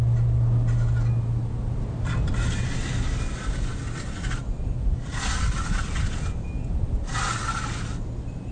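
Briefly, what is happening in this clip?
Steel notched trowel, used on its smooth side, scraping across wet concrete to smooth it: five strokes, the first the longest.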